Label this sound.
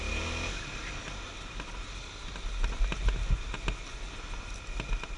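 motorcycle engine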